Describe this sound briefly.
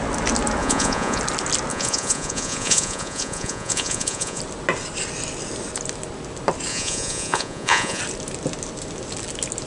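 Wooden spoon stirring tortilla strips into chicken soup in a slow cooker.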